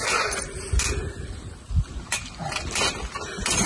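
Trampoline mat and springs knocking and clicking under someone bouncing, about one thump a second, as he builds up to a handspring.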